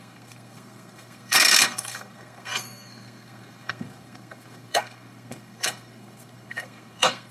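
Small metal objects clinking and clattering on a hard surface: a loud clatter about one and a half seconds in, a short metallic ring, then three sharp clicks spread over the last few seconds.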